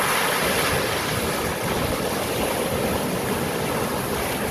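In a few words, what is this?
surf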